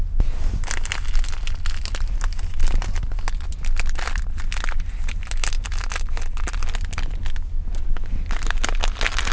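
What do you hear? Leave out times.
A foil packet crinkling and tearing as it is pulled from a cardboard box and opened by hand. A few light taps come first.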